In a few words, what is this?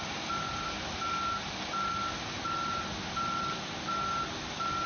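backup alarm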